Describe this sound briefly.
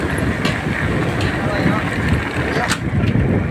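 Wind buffeting the microphone of a camera on a moving bicycle: a loud, steady, uneven rumble.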